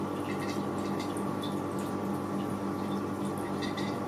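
Light scattered clicks and scrapes of a cat's paw and claws against a glass vase, over a steady low hum in the room.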